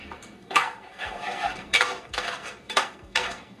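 A utensil stirring shrimp and pasta water in a frying pan, scraping and clacking against the pan in a string of irregular strokes, roughly two a second.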